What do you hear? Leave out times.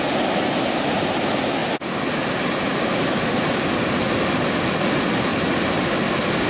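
Steady rushing noise of ocean surf breaking on a beach.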